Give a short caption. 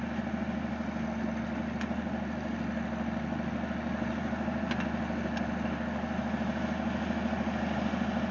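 Old Caterpillar No. 12 motor grader's diesel engine running steadily as the grader works along a dirt road with its blade down, growing louder as it comes closer.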